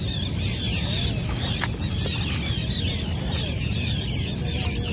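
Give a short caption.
Many small birds chirping and chattering continuously over a steady low rumble, with a couple of sharp clicks.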